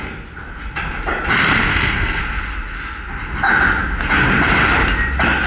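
A sudden loud thump about one and a half seconds in, then a noisy stretch of shouting from the dugout and stands that swells again about three and a half seconds in as the batter puts the ball in play. Wind rumbles on the microphone throughout.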